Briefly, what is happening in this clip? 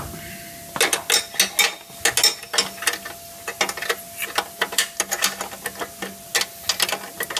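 Ratcheting spanner clicking in quick runs as a nut is turned on a lawn mower deck's front-drive bracket, with light metallic knocks of the tool against the fittings.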